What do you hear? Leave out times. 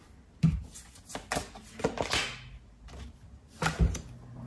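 Tarot cards being drawn and laid one by one onto a spread on a table: irregular short, papery slaps and slides.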